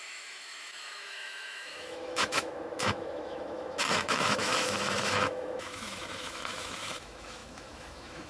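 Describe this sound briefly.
Stick welding of steel rods with a small inverter arc welder: a few sharp pops as the arc is struck.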